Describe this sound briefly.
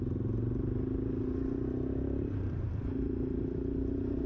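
Yamaha Raptor 350 quad bike's single-cylinder four-stroke engine running steadily as it is ridden along, its note dropping away briefly several times between steady stretches.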